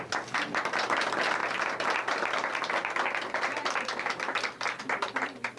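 A crowd of guests applauding by hand-clapping. The clapping picks up quickly, stays thick through the middle and thins out near the end.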